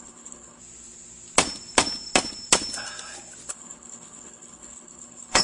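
Claw hammer striking the end of a screwdriver to drive it through a plywood panel and punch a hole. Four quick blows about one and a half seconds in, then three more near the end.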